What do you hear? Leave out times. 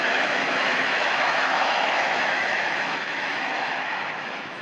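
Antonov An-70's four Progress D-27 propfan engines, with contra-rotating propellers, running loud and steady while the aircraft taxis.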